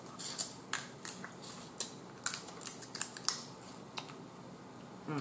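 Boiled blue crab shell being picked apart by hand and eaten, making scattered sharp cracks and clicks. A brief vocal sound comes near the end.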